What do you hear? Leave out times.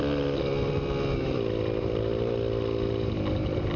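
Kawasaki KLX 125's single-cylinder four-stroke engine running under way, its pitch climbing and dropping back several times as it accelerates.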